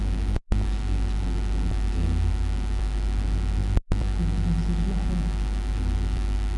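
Loud, steady electrical mains hum picked up on a webcam microphone's recording. The audio cuts out completely for a split second twice.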